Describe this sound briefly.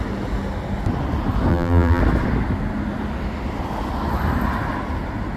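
Road traffic passing.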